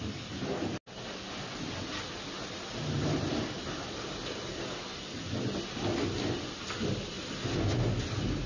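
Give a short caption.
Pet-wash station's forced-air blow dryer blowing a steady hiss through its hose. Short lower-pitched sounds come and go over it.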